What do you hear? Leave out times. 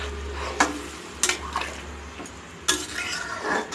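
Metal spatula stirring and scraping curry in a metal kadai, with irregular clinks and knocks of metal on the pan.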